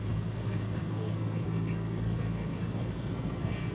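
Steady low drone of a car's engine and road noise heard from inside the moving car's cabin.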